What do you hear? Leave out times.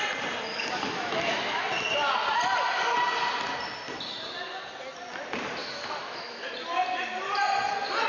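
A basketball game: a ball bouncing on a hardwood court among players' and spectators' shouts and calls, echoing in a large hall.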